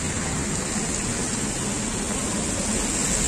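Traffic on a wet road: a steady hiss of tyres on wet asphalt. The hiss swells near the end as a vehicle passes close by.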